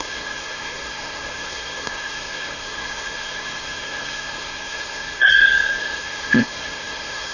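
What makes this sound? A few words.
footsteps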